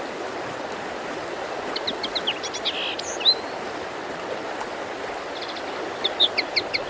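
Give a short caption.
Small songbird singing.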